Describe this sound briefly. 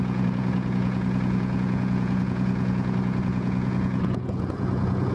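Diesel generator engine running steadily at constant governed speed, an even hum with no change in pitch.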